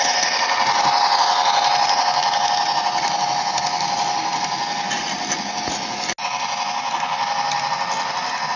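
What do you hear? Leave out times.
HO-scale model train running on the layout: the locomotive's electric motor whirs steadily and the wheels tick over the rail joints and turnouts as it pulls its track cleaning cars.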